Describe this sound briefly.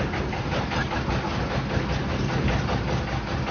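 A large hoof knife shaving horn from a donkey's hoof.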